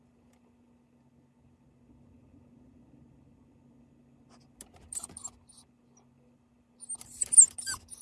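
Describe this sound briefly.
A Newfoundland dog making noises right at the microphone, with its metal chain collar jingling, in three short bursts.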